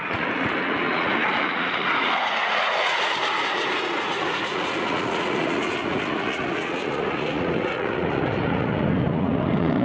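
Two Boeing F/A-18 Super Hornets making a low, fast pass, their twin General Electric F414 turbofans loud. The pitch falls as they go by, leaving a deep rumble near the end.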